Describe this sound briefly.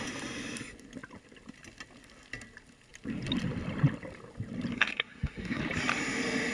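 Scuba diver breathing through a regulator underwater.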